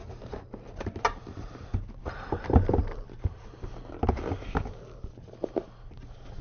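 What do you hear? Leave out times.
Cardboard box and the wrapped printer inside it being handled: irregular scraping, rubbing and rustling with short knocks as hands work the printer loose from its packaging.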